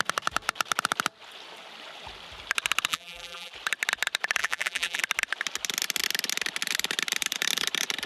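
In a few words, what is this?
wooden baton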